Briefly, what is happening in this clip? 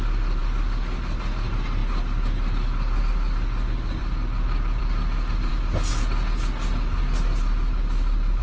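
Chenglong heavy truck's diesel engine running at low revs with a steady low rumble, heard inside the cab as the truck creeps and turns.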